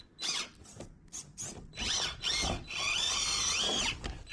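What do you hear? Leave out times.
Electric motor and gear drive of an FMS FCX18 K10 1/18-scale RC crawler whining in short throttle bursts, the pitch rising and falling with each burst.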